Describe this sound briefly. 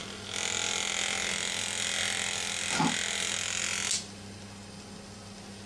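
Handheld Magnessage electric magnetic massager running with a steady motor buzz while pressed against a cat's fur.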